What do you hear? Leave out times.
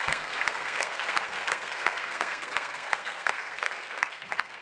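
Large audience applauding after a talk.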